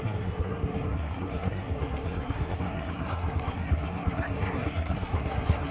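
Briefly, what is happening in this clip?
An engine running steadily, a low even drone with a fast regular pulse.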